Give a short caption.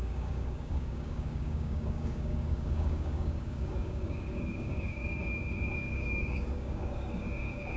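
Bombardier Desiro (DB class 642) diesel railcar under way, heard from inside: a steady low rumble from its underfloor diesel engines and its wheels on the track.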